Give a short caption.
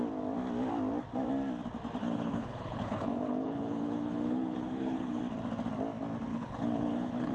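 Dirt bike engine under the rider, revving up and down with the throttle over rough trail: its pitch climbs and falls over and over, with short dips where the throttle is briefly closed.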